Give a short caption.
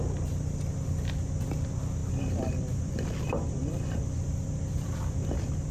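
Brick knocked against a brick wedged under the edge of a concrete manhole cover slab.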